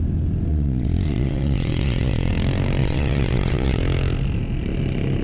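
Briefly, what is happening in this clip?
Polaris Ranger 1000 side-by-side's twin-cylinder engine running steadily under way.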